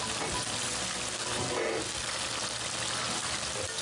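Papaya pieces simmering in coconut milk in a wok, a steady sizzling and bubbling, with a couple of light knocks.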